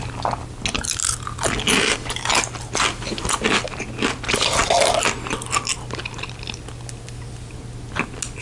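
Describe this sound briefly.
Curly fries being chewed close to the microphone: many small, sharp crunches in an irregular run.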